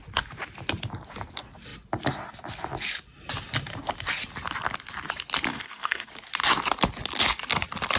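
A trading-card packet wrapper being torn open and crinkled in the hands, loud crackling tearing in the last few seconds after quieter handling of cards.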